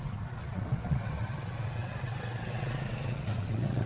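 A vehicle engine running steadily with a low hum, growing a little louder toward the end.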